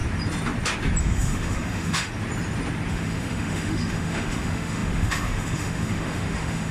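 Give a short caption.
Potato harvester running steadily, its conveyor carrying potatoes past the pickers: a constant low mechanical rumble and hum, with about four sharp knocks along the way.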